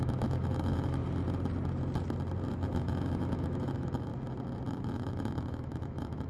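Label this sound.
bus engine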